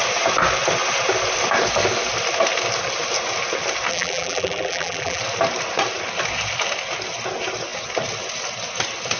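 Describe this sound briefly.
Beef and water sizzling in a hot frying pan, the hiss slowly fading.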